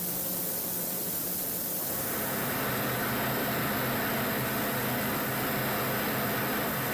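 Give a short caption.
Steady hiss of a compressed-air paint spray gun applying paint in a spray booth, with a low steady hum underneath.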